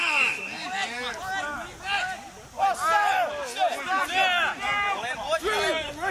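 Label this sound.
referee whistle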